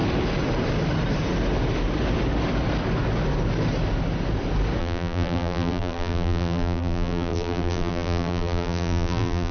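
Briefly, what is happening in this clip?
Intermodal freight train of double-stacked container well cars rolling past close by: a steady, loud rumble of wheels on rail with occasional sharp clicks.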